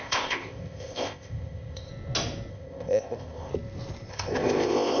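Handling noises in a garage: a few scattered clicks and knocks, then about a second of rubbing or scraping near the end, over a faint steady hum.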